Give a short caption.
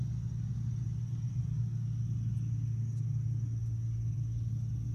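Heavy diesel machinery running steadily: a deep, even engine rumble, with a faint steady high-pitched tone above it.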